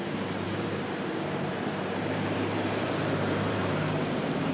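An engine running steadily, with a constant low hum under an even hiss of street noise.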